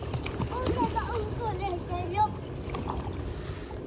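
Young children's voices calling out in high, sliding cries that are not words, with light water splashing as they move through shallow muddy water.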